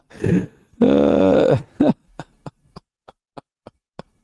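Man laughing: a few short bursts, a longer voiced laugh, then a string of quiet breathy pulses that fade out.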